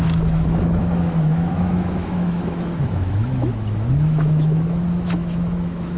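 Jet ski engine running steadily, with wind and water hiss. Its pitch drops as the throttle eases about two and a half seconds in, comes back up a second later, and dips again near the end.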